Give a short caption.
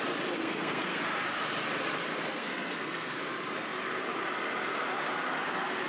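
Steady noise of road traffic, swelling and easing slowly as vehicles pass.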